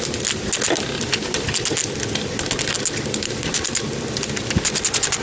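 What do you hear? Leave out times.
Hand ratchet with a 13 mm socket clicking as the fuel-rail bolts are backed out.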